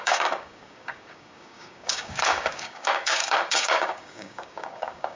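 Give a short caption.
Hard plastic pieces of a Trixie level 2 strategy-game dog puzzle board clicking and clattering as a dog noses and paws at its lids and cone.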